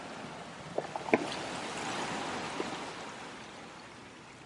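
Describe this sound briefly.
Small sea waves washing and splashing over a shoreline rock. There are three louder splashing surges, with quieter lapping water between them.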